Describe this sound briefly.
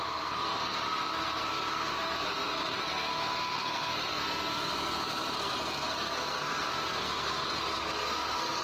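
Al-Ghazi tractor's diesel engine running under load, driving a 60-blade PTO rotavator through the soil, with a steady high whine over the engine note.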